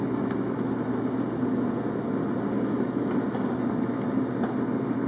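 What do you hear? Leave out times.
Steady whirr of a Britânia BFR2100P air fryer oven's fan, running while the oven is open mid-cook. A few light clinks come from the wire rack as it is pulled out.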